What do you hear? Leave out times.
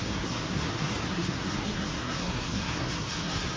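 Steady hum of a grass-drying and cobbing plant's machinery.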